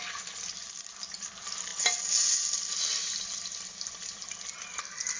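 Whole boiled eggs sizzling as they fry in hot turmeric oil in an aluminium pressure cooker, with a spatula scraping and clicking against the pot as the eggs are turned. The sizzle swells about two seconds in.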